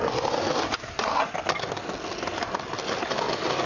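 Skateboard wheels rolling over concrete pavement, with a few sharp clacks of the board about a second in.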